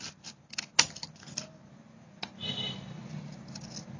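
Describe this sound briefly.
Scissors cutting painted black paper: a run of sharp snips and blade clicks, irregularly spaced.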